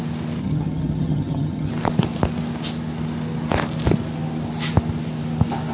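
Footsteps on a hard bathroom floor: a handful of sharp, irregular taps over a steady low hum.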